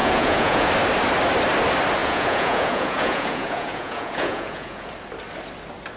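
Floors of a multi-storey concrete building collapsing in demolition: a loud, continuous rush of falling rubble that fades from about three and a half seconds in, with a few separate knocks of debris landing near the end.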